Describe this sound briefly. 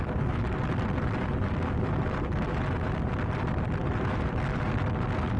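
Passenger train running at speed: a steady rumble of wheels on the rails, with wind buffeting the microphone at the open window.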